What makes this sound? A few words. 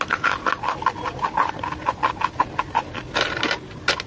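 chewing clay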